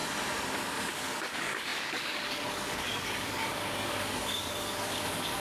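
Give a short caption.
Bonnell spring assembly machine running.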